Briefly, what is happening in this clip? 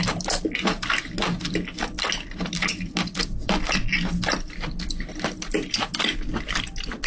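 Close-miked chewing of sliced boiled octopus.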